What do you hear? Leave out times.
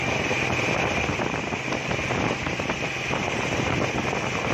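Steady highway traffic noise from distant heavy trucks, with wind gusting on the microphone.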